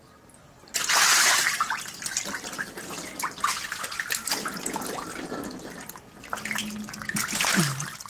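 Water splashing and sloshing in a shallow, draining fish pond, with a crowd of young Channa maru snakeheads thrashing and a hand moving in the water. It starts suddenly about a second in, is loudest right then, and comes back up near the end.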